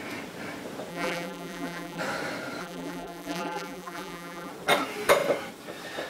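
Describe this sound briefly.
A man breathing hard through weighted pull-ups.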